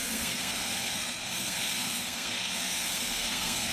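Steam locomotive blowing off steam, a loud, steady hiss that holds evenly throughout.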